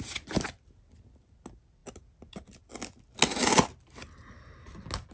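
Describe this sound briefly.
Paper packing tape on a cardboard box being cut and ripped open.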